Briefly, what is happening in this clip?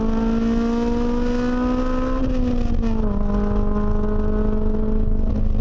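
Honda S2000's four-cylinder engine heard from inside the cabin, pulling up through the revs.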